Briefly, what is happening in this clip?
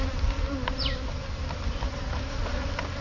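Honey bees buzzing in a steady low drone around a cut wild honeycomb.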